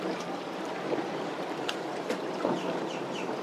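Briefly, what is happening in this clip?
Center-console boat's outboard engine running at speed through rough inlet chop, a steady drone under the wash of spray, waves and wind.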